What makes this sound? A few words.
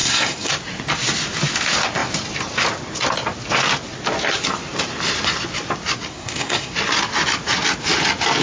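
scissors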